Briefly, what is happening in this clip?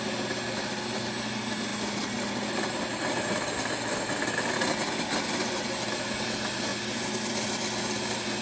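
Corded electric tiller-cultivator running steadily, its spinning tines churning and scraping through compacted snow.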